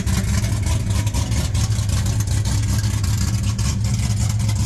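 Pickup truck's engine idling steadily and loudly, close by.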